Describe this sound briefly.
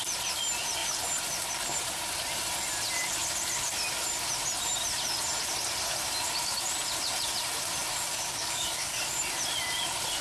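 Sliced onions frying in hot oil in an aluminium pot, a steady sizzle.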